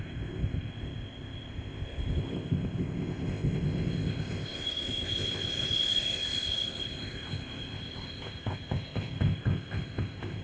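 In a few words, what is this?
freight train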